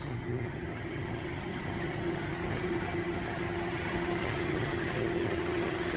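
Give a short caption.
Metro-North Shoreliner commuter train arriving at a platform, its wheels and brakes squealing unevenly as it slows.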